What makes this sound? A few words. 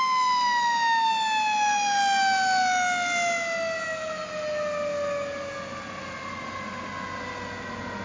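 siren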